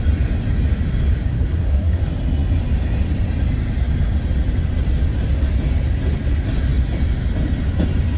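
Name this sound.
freight train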